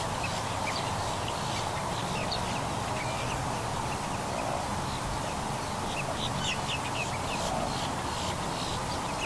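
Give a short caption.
Wetland ambience.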